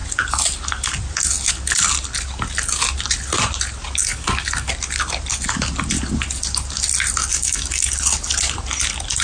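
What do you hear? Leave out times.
A black Shiba Inu chewing and crunching its food: a long run of faint, irregular crunches.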